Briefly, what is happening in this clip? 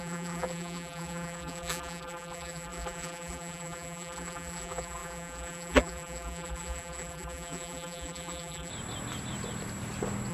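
Forest ambience: a steady, thin high-pitched whine under a few sharp clicks.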